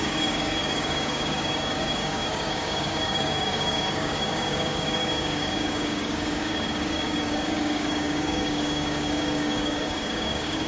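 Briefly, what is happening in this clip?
Star SV-12 CNC Swiss-type lathe running: a steady machine hum with a constant high-pitched whine, its lower tones shifting a few times through the cycle.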